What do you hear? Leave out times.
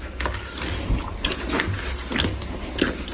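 Hands kneading and squeezing slime studded with small beads, giving rapid crackling and squishy pops.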